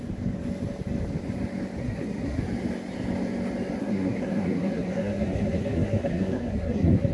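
Wind rumbling on the microphone over a steady low hum of a distant motor.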